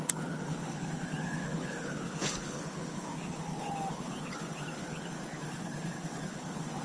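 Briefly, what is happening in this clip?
Distant emergency sirens wailing, their pitch sliding slowly up and down.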